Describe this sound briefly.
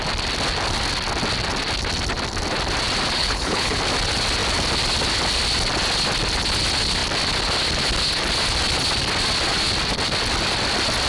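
Kite buggy rolling over a shingle beach: its wheels grinding over stones and shells mixed with wind buffeting the microphone, a loud, steady noise with a constant high hiss through it.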